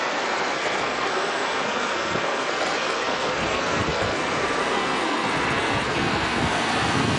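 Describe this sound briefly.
Wind buffeting the microphone: a loud, steady rush with irregular low rumbles.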